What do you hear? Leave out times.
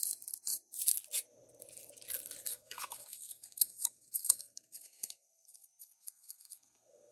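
Clear glossy slime squeezed, poked and pulled by hand, giving sticky crackles and small pops in spells.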